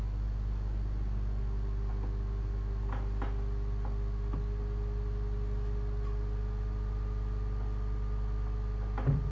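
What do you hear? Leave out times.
Steady low electrical hum on the recording.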